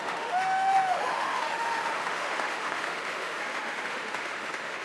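Large theatre audience applauding after a punchline, with one voice cheering briefly about half a second in; the applause peaks around a second in and then slowly eases off.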